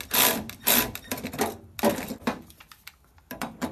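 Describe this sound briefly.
Red cordless ratchet's motor running in stop-start bursts as it drives bolts.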